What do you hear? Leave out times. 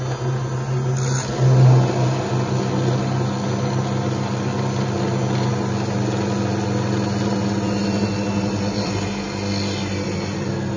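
Small benchtop drill press motor running steadily as a 3 mm bit is slowly fed down through an aluminium model-truck chassis rail, cutting its way through the metal.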